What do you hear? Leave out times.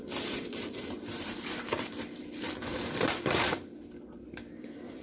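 Thin plastic grocery bags rustling and crinkling as items are handled and pulled out of them, in irregular spells.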